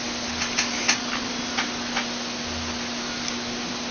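A handful of short, faint ticks in the first half, over a steady hiss and a low, even hum.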